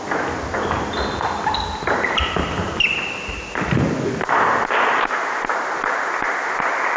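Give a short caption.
A table tennis rally with short shoe squeaks on the sports-hall floor and small ball clicks.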